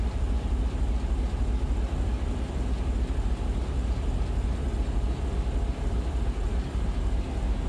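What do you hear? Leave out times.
Dongfeng 11G (DF11G) diesel locomotive's engine running with a heavy, steady low rumble as it draws slowly up to the train for coupling.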